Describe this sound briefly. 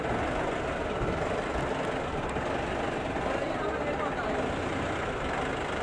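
A Jeep's engine running under the overlapping chatter of a crowd, in an underground car park.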